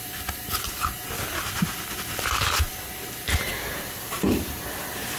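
Toilet paper being handled and torn off the roll: light rustles and clicks, then a louder short tear about two and a half seconds in, followed by a couple of softer rustles.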